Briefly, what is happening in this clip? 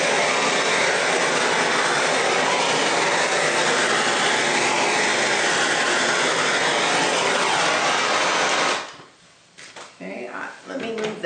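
Handheld gas torch burning with a steady hiss as its flame is swept over wet epoxy resin to pop surface bubbles.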